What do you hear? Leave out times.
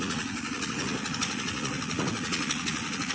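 Engine of a portable concrete mixer running steadily while the drum turns and the loading skip is worked.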